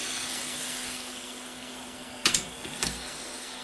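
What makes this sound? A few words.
hot air station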